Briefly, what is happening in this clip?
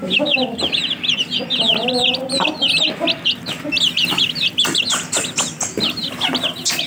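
A brood of Aseel chicks peeping nonstop, many short high cheeps overlapping.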